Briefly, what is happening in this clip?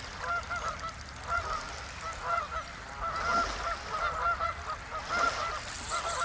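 A flock of geese honking: many short calls, repeated and overlapping, running steadily.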